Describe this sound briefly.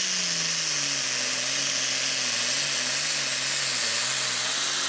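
Super Farm pulling tractor's turbocharged diesel engine running flat out under load.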